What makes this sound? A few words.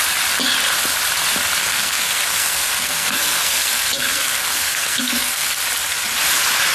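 stir-frying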